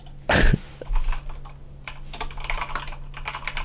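Typing on a computer keyboard: a run of quick, irregular key clicks. A single short, louder thump comes about half a second in.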